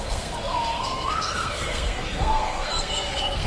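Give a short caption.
Forest ambience: birds singing and calling.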